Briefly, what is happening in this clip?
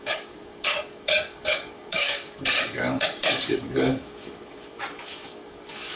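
Butter knife scraping and tapping on an electric griddle while pats of butter are spread across it.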